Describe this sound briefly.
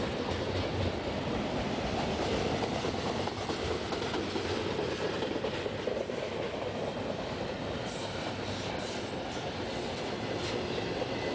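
Union Pacific double-stack intermodal freight train rolling past, its loaded container well cars running steadily on the rails with a continuous clatter of wheels.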